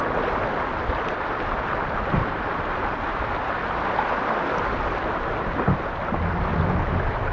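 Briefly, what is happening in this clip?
Wind buffeting the action camera's microphone aboard a sailboat under way in rain, a steady low rumble with water rushing along the hull.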